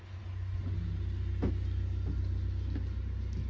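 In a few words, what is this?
boat engine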